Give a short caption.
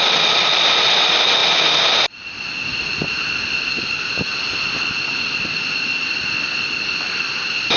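F-35 Lightning II jets' F135 turbofan engines running on the ground: a steady rushing roar with a high, steady whine on top. The sound changes abruptly from clip to clip.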